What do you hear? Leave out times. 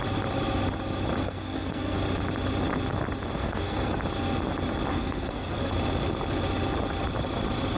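Motorcycle engine running steadily at low road speed, heard from a camera mounted on the bike itself.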